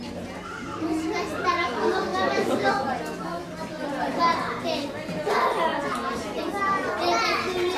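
Bystanders' chatter: several people talking at once, children's voices among them.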